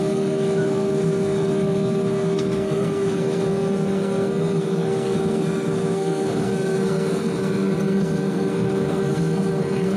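Vacuum paver-laying machine running steadily, its engine giving a constant hum with a steady high tone over it.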